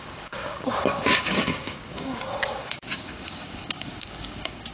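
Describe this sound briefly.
A steady, high insect chirr, with scattered sharp clicks.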